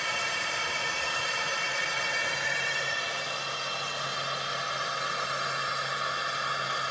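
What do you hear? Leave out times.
Laser engraving machine and its fume extractor running while the laser marks a brass plate: a steady hiss with several high whining tones over it.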